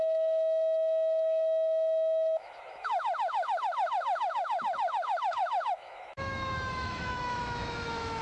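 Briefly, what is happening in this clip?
Radio dispatch alert tones.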